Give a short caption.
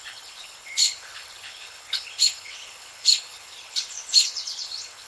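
Birds chirping and trilling in repeated high phrases.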